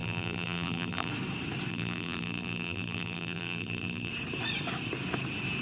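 Steady, high-pitched chorus of insects droning on unchanging tones, over a faint low background hum.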